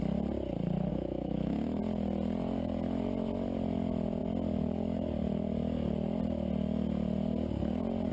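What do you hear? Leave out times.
Yamaha dirt bike engine running hard under throttle. Its pitch drops and climbs again several times as the throttle is eased and reopened.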